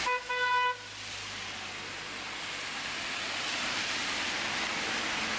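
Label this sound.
rain and traffic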